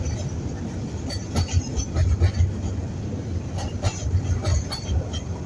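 Container freight train's loaded flat wagons rolling past at low speed: a steady low rumble of wheels on the rails with frequent irregular metallic clicks and clanks.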